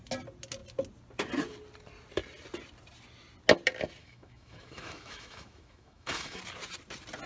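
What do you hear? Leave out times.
Irregular clinks, clacks and knocks of hands handling parts in a truck's engine bay as a rag and a plastic funnel are set into the engine's oil filler opening.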